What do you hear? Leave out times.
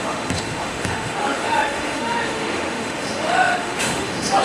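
Basketball bouncing on a hardwood gym floor during a game, with sharp thuds and a few short high squeaks, among players' shouts that echo in the hall.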